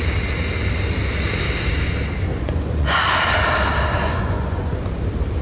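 A woman's slow, deliberate breath: a long faint inhale through the nose, then about three seconds in an audible exhale out through the mouth that fades away over a second or so.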